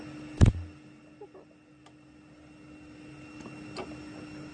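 Steady electrical hum with a thin high whine, broken by one sharp knock about half a second in and a few faint ticks later.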